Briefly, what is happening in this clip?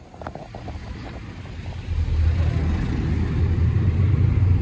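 Water spray of a Mark VII SoftTouch XT in-bay automatic car wash.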